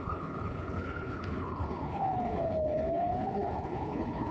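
A train running along the track with a low rumble. Over it, one whining tone climbs, slides down about two seconds in, and climbs again.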